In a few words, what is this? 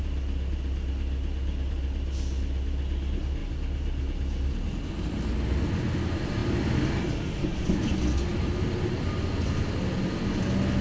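bus engine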